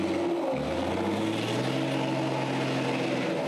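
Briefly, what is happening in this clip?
Kamaz Dakar rally truck's diesel engine revving hard and falling back over and over as the truck drifts in circles.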